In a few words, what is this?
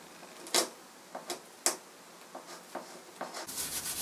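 scrubbing pad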